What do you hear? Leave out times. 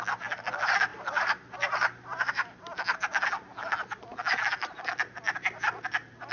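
Breeding chorus of many male wood frogs calling at a pond: dense, overlapping short calls with no break.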